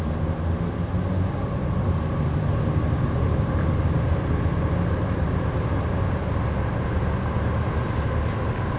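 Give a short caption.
An unseen CSX freight train approaching on diesel locomotive power: a low rumble that slowly grows louder.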